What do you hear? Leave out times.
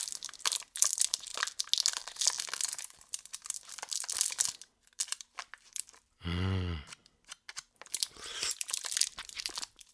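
Thin plastic packaging crinkling and tearing in irregular bursts as fingers pick at and peel the lid seal off a small plastic sherbet-powder tub.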